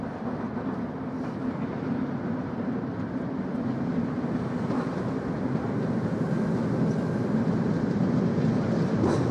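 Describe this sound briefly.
Yellow RegioJet passenger train passing on the multi-track line: the rumble of wheels on rail grows louder as it comes near, with a steady clickety-clack over the rail joints.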